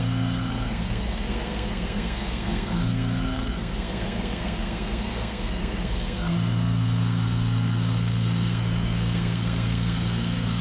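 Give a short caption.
CNC milling machine spindle and end mill cutting Hastelloy X superalloy under flood coolant: full-depth peripheral milling at light radial engagement. There is a steady machine hum with a high whine.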